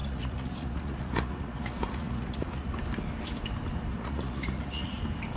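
Sharp, scattered taps of tennis balls bouncing and being struck with racket strings, over a steady low background rumble.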